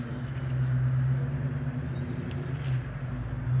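A car engine running steadily, a low even drone that swells slightly after the first half second and holds until the end.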